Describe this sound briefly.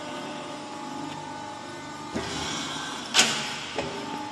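Hydraulic guillotine shear running with a steady machine hum and whine. A few knocks come from the machine.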